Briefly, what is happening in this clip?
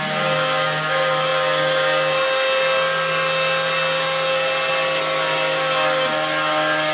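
Cordless DeWalt random orbit sander running steadily, its motor giving a constant hum and whine as the pad rubs across stained wood, sanding the stain off the faces of raised carved lettering.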